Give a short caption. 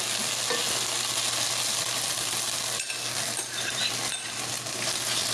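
Shredded hash brown potatoes sizzling steadily in hot oil in a pan, while they are stirred and pressed down, with a few faint scrapes against the pan.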